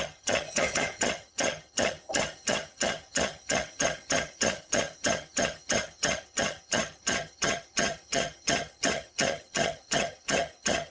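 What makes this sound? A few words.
press tool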